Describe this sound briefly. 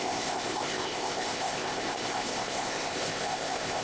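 Horizontal band sawmill running and cutting lengthwise through a thick squared timber, with the band blade and its electric drive giving a steady, unbroken whir.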